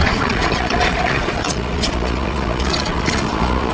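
Eating sounds in a car: a taco being chewed and its paper wrapper handled, making a few short sharp clicks and crackles in the first two seconds. Under them runs a low steady hum.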